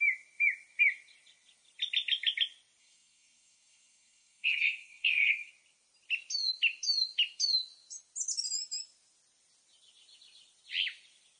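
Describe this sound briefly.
Songbirds singing: varied short chirps, rapid trills and quick whistled phrases.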